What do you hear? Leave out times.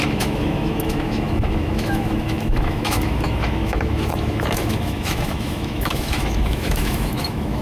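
A steady low hum like a distant motor running, with scattered light clicks and knocks of rope and deck hardware being handled on a sailboat's bow.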